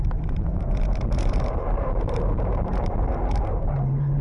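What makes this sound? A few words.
car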